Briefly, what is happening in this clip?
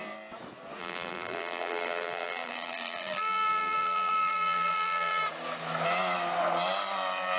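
Toyota Yaris Cup rally cars driving hard past on a tarmac stage, engines revving up and down through gear changes, with a few shifts from one pass to the next.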